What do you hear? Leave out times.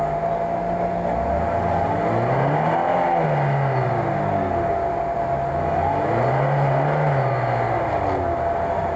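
Lada Niva engine revving up and falling back again and again as it labours through deep mud at low speed, with a steady thin whine under it.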